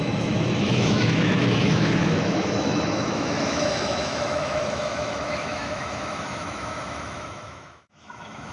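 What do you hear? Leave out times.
Calgary Transit CTrain light-rail cars running by the platform: a steady rumble of wheels on rail with electric motor hum that swells and fades.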